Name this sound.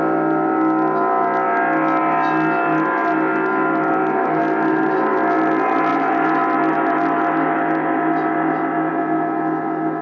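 gong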